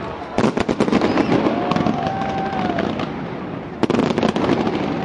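Large fireworks display going off in rapid volleys of bangs and crackling. Dense clusters of reports come about half a second in and again about three and a half seconds in, with steady crackle between them.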